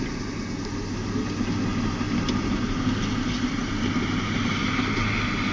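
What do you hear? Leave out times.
CAT 963D track loader's diesel engine running as the machine moves and works.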